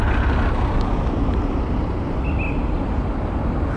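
Wind buffeting an action-camera microphone: a steady low rumble with a hiss over it.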